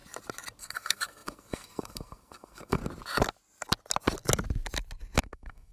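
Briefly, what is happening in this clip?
Clicks, knocks and scrapes of a GoPro's plastic waterproof housing being handled and fitted to its suction mount, heard from inside the housing.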